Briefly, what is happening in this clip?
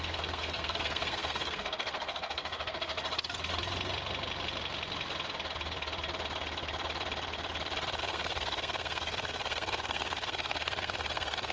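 Toy model tractor's motor running steadily as it drives, a mechanical drone with a fast, even pulse.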